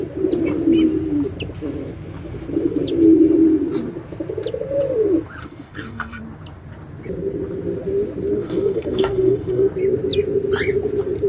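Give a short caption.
Doves cooing over and over in low, repeated phrases, with a few short high chirps from other birds.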